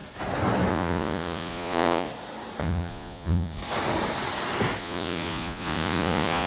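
Carpet-cleaning machine running: a steady rushing, hissing noise that swells and dips every second or so.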